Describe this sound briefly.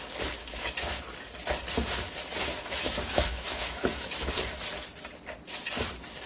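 Dried shredded squid being hand-mixed with gochujang seasoning in a stainless steel bowl: a plastic-gloved hand scrunches and tosses the strands, giving irregular rustling and crackling with small scrapes against the bowl.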